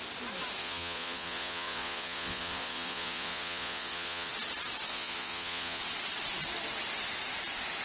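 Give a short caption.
Stone Mountain Falls, a waterfall sliding down a steep granite rock face, giving a steady, loud hiss of rushing water.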